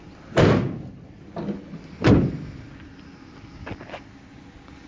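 The rear barn doors of a Renault Master panel van being slammed shut, one after the other: two loud slams about a second and a half apart, with lighter knocks of the latches and handles between and after them.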